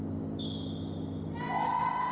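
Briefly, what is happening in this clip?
Gym hall ambience.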